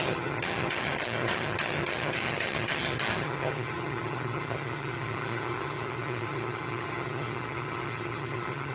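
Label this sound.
power hammer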